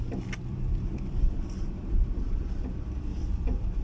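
Car driving, heard from inside the cabin: a steady low engine and road rumble, with a few light clinks near the start and again near the end.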